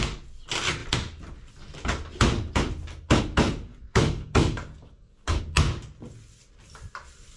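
A clear plastic snap joiner cap is pressed down by hand onto its base between two twinwall polycarbonate sheets, snapping into place along its length. It goes as a series of sharp snaps, often in pairs, about two a second, which thin out and grow quieter near the end.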